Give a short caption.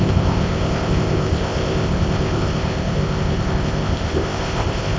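A boat's engine running loudly and steadily over a rushing noise.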